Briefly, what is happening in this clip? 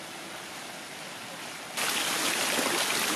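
Pond water splashing and rippling as a dense crowd of koi churns the surface.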